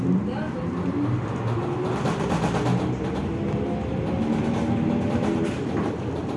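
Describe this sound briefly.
ZiU-682G trolleybus heard from inside the passenger cabin as it pulls away.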